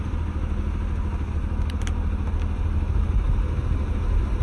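Car engine running with a steady low rumble as the car creeps forward and its tyre rolls onto a soft plush toy; a couple of small clicks about two seconds in.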